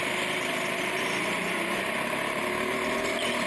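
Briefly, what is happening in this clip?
Go-kart engine running through a lap, its pitch rising and falling through the corners, with tyres squealing on the smooth track surface. A few brief knocks occur.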